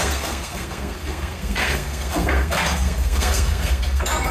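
Footsteps and a few knocks on a stone floor, then the porch's wooden door being pushed open about four seconds in.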